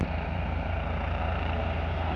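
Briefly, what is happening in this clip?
AgustaWestland AW169 air ambulance helicopter running close by, its rotor blades beating in a fast, steady low pulse over a constant turbine rush.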